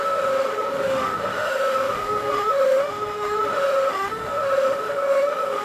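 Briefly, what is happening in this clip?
Metal Master MML 2140VE benchtop lathe running at 550 rpm while a parting tool cuts through a welded steel pipe with a 3.5 mm wall. The cut gives a steady, slightly wavering whine with a rasping hiss.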